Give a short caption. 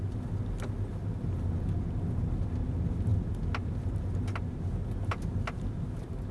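Inside a moving car: steady engine and road rumble.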